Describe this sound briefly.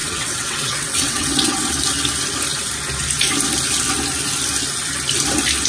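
Bathroom sink tap running steadily, with water splashing unevenly as a face is washed under it.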